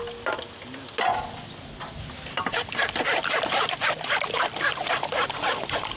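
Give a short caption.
Metal spoons scraping and pressing dragon fruit pulp through stainless steel mesh strainers.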